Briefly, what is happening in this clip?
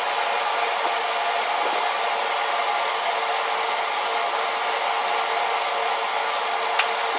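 A small motor-driven blower running steadily, a constant whine over an airy hiss, with a few faint clicks.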